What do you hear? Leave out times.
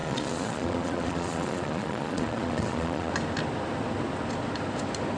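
Steady background hum with a few light clicks and taps.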